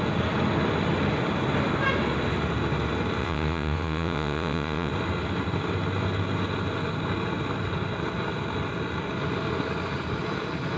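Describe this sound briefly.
Gas torch burner running with a steady flame roar, heating an alternator rectifier plate to melt solder onto its diode terminals.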